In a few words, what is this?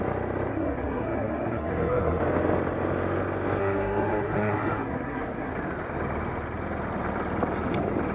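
motorcycle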